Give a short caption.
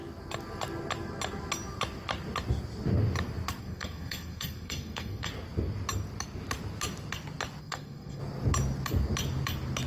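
Repeated hammering.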